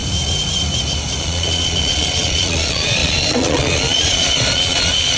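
Traxxas TRX-4 Sport RC crawler on rubber tracks, its electric motor and gears whining steadily as it crawls over a log, growing louder as it nears. A brief knock about three and a half seconds in as it comes over the log.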